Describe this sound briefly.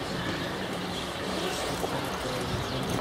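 Birds calling over a low, steady hum.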